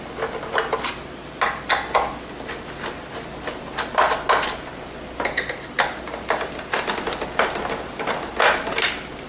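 Screwdriver and screws clicking and tapping against the plastic underside of an iRobot Roomba 614 robot vacuum as its screws are taken out. The clicks are sharp and irregular, some coming in quick pairs.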